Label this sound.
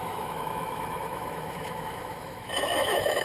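RC truck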